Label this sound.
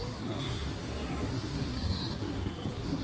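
bird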